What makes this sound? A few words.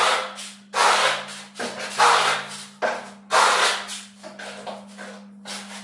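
plastering trowel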